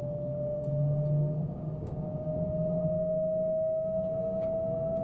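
Kintetsu Ise-Shima Liner electric train heard from inside the car as it pulls away from a stop: a steady motor whine slowly rising in pitch over a low rumble as the train gathers speed.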